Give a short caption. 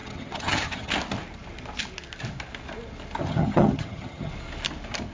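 Broken wood scraps clattering and crunching underfoot as several men shift their footing, with scattered knocks and clicks.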